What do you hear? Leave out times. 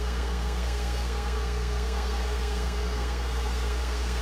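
Kohler 24RCL propane-fuelled, water-cooled 1800 RPM standby generator running at a steady speed, a constant low engine hum.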